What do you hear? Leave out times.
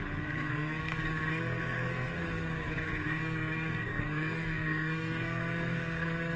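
Snowmobile engine running under way, its pitch rising and falling with the throttle.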